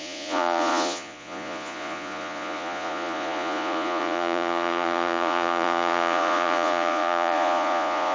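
Electric stick blender running in a plastic bucket of oil and lye solution, churning the raw soap batter to bring it to trace. A steady motor whir, briefly louder about half a second in.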